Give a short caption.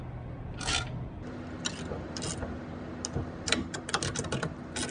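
Hand ratchet clicking in short, irregular runs as bolts on a metal mounting bracket are tightened, over a low steady hum.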